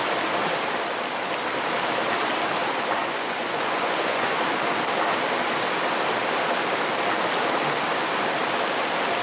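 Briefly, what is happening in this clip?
Steady rain falling, a continuous hiss with a few sharper single drop sounds.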